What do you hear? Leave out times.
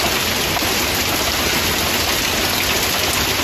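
Steady rain falling: an even hiss of many drops, with single drops ticking out sharply here and there.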